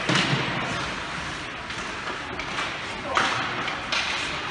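Three dull thuds over a steady noisy background: one just after the start, and two more about three and four seconds in.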